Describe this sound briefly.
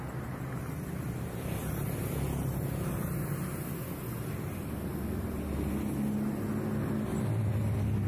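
Road traffic driving past close by on a bridge.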